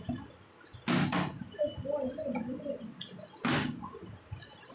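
Partly filled plastic water bottle tossed in a bottle flip, landing on a tiled floor with a sharp thud, twice about two and a half seconds apart; after the second landing it tips over onto its side.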